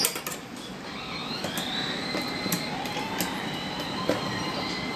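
Usha Janome Excella sewing machine's electric motor running: a whine rises in pitch about one and a half seconds in, then holds steady, with light clicks from handling around the needle plate.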